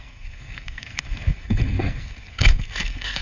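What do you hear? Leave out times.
Skis and ski poles scraping and clicking in deep powder snow, over a low wind rumble on the camera microphone.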